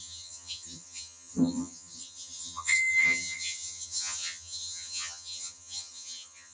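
Water splashing and dripping off a wet toy poodle as it is lifted and rinsed over a plastic basin. A dull bump comes about one and a half seconds in, and a bright ringing chime sounds once a little after two and a half seconds in, fading over about a second.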